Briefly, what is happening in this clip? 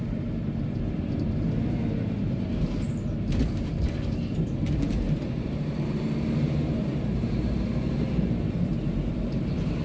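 Scania K230UB city bus driving, heard from inside the passenger cabin: its rear-mounted five-cylinder diesel runs over steady road rumble, the engine pitch rising and falling as the bus speeds up and slows.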